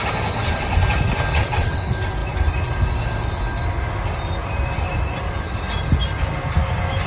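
Container wagons of a freight train rolling past: a steady low rumble of wheels on rail, with thin steady high tones of wheel squeal and a couple of sharp clunks near the end.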